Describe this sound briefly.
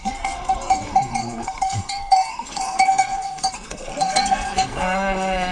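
Flock of sheep bleating: many overlapping wavering calls.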